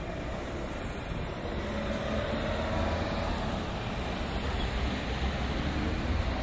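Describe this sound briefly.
City road traffic.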